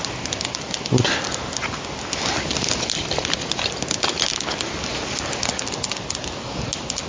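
Small wood fire of stacked kindling burning with irregular crackles and sharp pops, busiest around the middle, while pieces of wood are laid onto the burning stack by hand.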